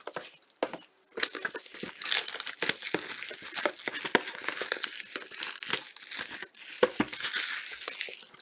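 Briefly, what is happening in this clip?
Clear plastic shrink-wrap being torn and crumpled by hand off sealed trading-card boxes: irregular crinkling and tearing rustles with a few short pauses.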